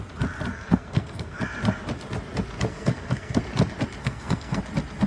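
Quadruped robot dog walking over dry leaves and dirt: quick, even footfalls, about three a second. A brief high whine sounds twice in the first two seconds.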